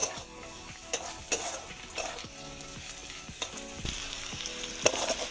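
Metal spatula stirring sliced onion and chopped capsicum frying in oil in a steel kadai, with scrapes and clinks against the pan over a steady sizzle. The sizzle grows louder about three and a half seconds in.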